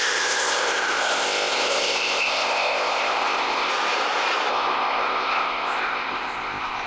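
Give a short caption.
Four-engine Boeing 747 freighter on final approach passing low overhead.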